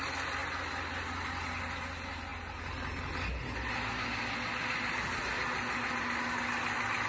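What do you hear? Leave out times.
Ford 6.9L V8 diesel with a Banks Sidewinder turbo idling steadily after being started. It is heard from inside the cab.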